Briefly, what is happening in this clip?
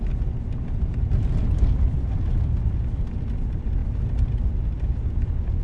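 Car interior ambience: a steady low rumble heard from inside the cabin.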